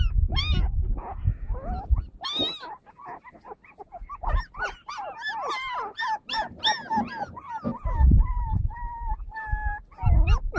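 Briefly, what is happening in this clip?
Puppies yipping and whimpering over and over in short, high calls while they play, with a few low thumps now and then.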